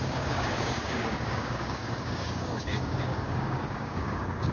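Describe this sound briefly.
Electric model airplane flying high overhead.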